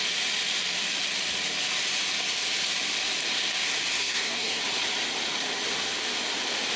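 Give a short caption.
Potatoes, peas, bacon and egg sizzling in a frying pan as they are stirred: a steady hiss.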